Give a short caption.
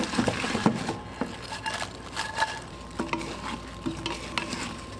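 Stir-frying in a nonstick wok: a utensil clatters and scrapes against the pan as chilies, sauce and battered fried pork are tossed together.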